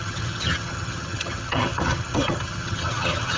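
Wooden spatula stirring a thick tomato and onion sauce in a non-stick frying pan, with irregular scrapes and light clicks against the pan and one sharper knock about one and a half seconds in, over a steady low hum.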